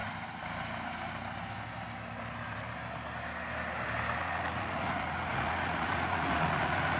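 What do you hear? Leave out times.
Ford 6640 farm tractor's diesel engine working under load through its loud exhaust stack as it pushes soil with a front blade; the exhaust note is very fierce and rapping.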